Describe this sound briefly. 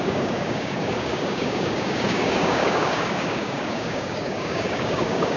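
Sea surf washing in over the shallows at the water's edge.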